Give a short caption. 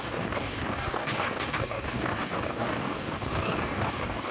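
Passenger train running at speed, heard from its open door: a steady rushing noise of wheels on the rails and passing air.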